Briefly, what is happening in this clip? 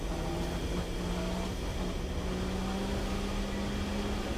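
Off-road 4x4's engine working hard at speed. Its pitch climbs in steps and drops back at each gear change, repeating several times, over a steady low rumble.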